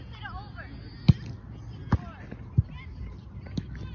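Sharp slaps of a volleyball being struck by hand, three times in quick succession, the first and loudest just over a second in, with faint voices in the background.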